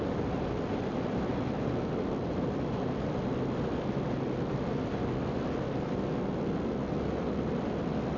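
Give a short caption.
Zenith CH 750 Cruzer light aircraft in flight: the steady drone of its piston engine and propeller, with rushing airflow noise.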